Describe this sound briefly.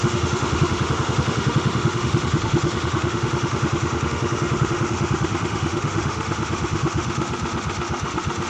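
Small fishing boat's engine running steadily as it holds off from a hooked blue marlin.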